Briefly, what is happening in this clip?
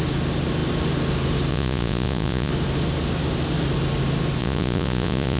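Helicopter in flight, heard from inside the cabin: a steady, loud mix of engine and rotor noise with a strong low hum.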